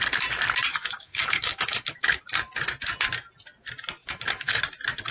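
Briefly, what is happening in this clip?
Plastic Optimus Prime transforming action figure being handled and transformed: its parts clicking and rattling in quick, irregular clicks as an arm is folded out.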